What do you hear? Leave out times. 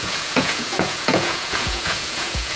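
Minced beef and onions sizzling as they brown in a stainless steel pan, stirred with a wooden spoon that scrapes the pan and knocks against it in frequent sharp taps.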